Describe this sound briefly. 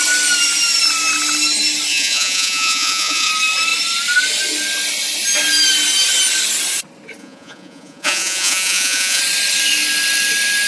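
Maktec trim router running with a high whine, its pitch dipping and recovering again and again as the bit bites into the wood.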